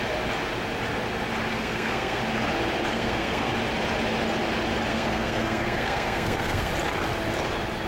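Horse's hoofbeats on the soft dirt footing of an indoor arena, over a steady hum, with a few sharper knocks near the end.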